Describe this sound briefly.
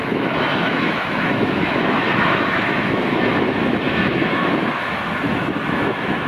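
Boeing 737-800's twin CFM56-7B turbofan engines at takeoff thrust.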